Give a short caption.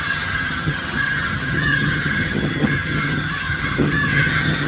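Crows cawing over and over, a steady string of harsh calls.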